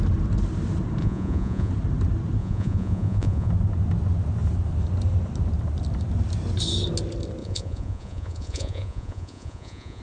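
Low road rumble inside a moving car's cabin, easing off in the last few seconds.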